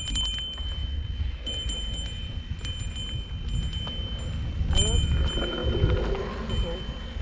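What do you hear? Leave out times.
Mountain bike riding on dirt singletrack: tyre and wind rumble with chain and frame rattles.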